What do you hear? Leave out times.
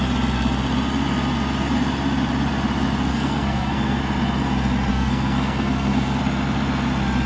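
Kubota wheel tractor's diesel engine running steadily at one constant speed while the tractor carries a heavy log on its loader's pallet forks.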